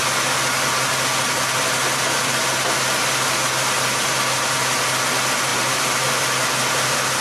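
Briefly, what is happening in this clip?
Car engine idling steadily, heard as an even, unchanging noise with a constant low hum.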